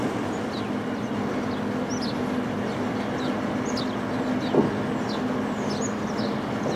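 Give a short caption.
Brill railcar being turned on a turntable: a steady low mechanical hum.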